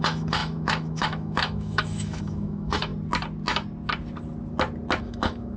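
Hammer blows on a deep steel socket, tapping a new camshaft oil seal evenly into the cylinder head of a 3.5-litre DOHC V6. Each blow rings sharp and metallic, in three quick runs of about three blows a second with short pauses between.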